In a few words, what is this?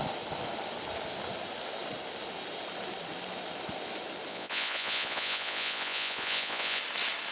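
model steam locomotive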